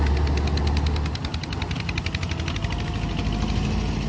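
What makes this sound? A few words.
road traffic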